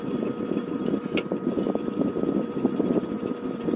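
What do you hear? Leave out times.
Wetted 45-micron diamond film on a guided sharpener's arm, rubbing back and forth along a ceramic knife's edge: a steady gritty scraping, with a sharper click now and then. This coarse grit is still refining the edge after chip removal.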